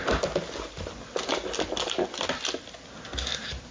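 Cardboard trading-card hobby box being torn open by hand at its perforated flap, a run of short crackles and rips with brief pauses between them.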